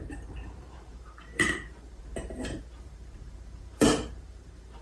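Utensils (kitchen tongs) knocking against the inside of a large glass jar while a kombucha SCOBY is worked in it. There is a sharp click about one and a half seconds in, a softer rattle a little later, and the loudest knock about four seconds in.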